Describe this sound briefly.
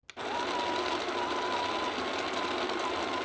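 Electric burr coffee grinder grinding beans.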